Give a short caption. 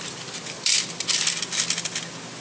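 A 3D-printed PLA gear case being handled by hand on an iPhone 5: faint, irregular plastic scraping, rubbing and clicking.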